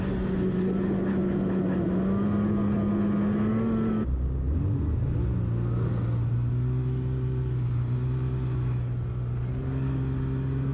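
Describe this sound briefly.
Polaris Switchback Assault snowmobile's two-stroke engine running under way, its pitch rising and falling with the throttle.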